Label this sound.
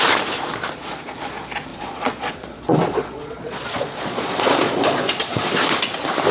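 snap fastener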